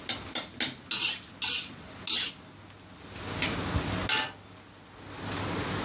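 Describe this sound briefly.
Metal spatula scraping and tossing fried rice around a steel wok in a run of quick strokes, with the rice sizzling underneath.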